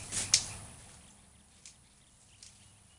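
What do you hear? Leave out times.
Outdoor ambience while poultry netting is handled: light rustling and a few clicks.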